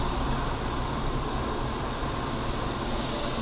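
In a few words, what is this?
car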